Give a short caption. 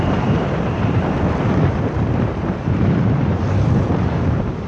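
Wind buffeting the microphone over the rumble of a moving vehicle and the engines of motorcycle traffic around it, a loud, uneven rumble throughout.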